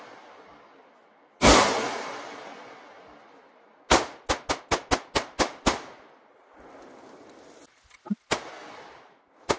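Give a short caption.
Gunshots: a few single shots.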